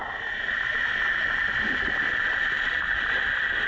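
Steady, muffled underwater noise from a camera submerged in a swimming pool, with a constant hiss.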